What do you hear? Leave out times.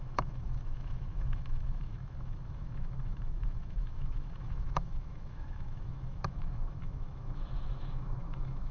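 Bicycle rolling over a gravel track.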